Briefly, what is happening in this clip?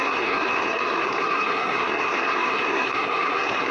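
A steady, unchanging mechanical hum and whine with several fixed tones over a hiss.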